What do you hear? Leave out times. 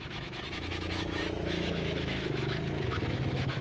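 Hand sanding of a pine board's edge with a sanding block, a rapid back-and-forth rubbing.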